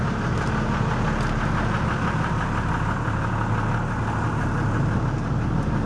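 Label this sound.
boat deck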